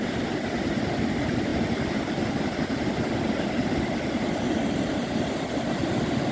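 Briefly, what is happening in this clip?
Ocean surf washing onto a sandy beach.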